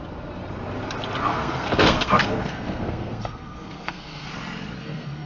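Car driving noise picked up by a dashcam inside the car, with a louder, noisy surge about one and a half seconds in that lasts about half a second.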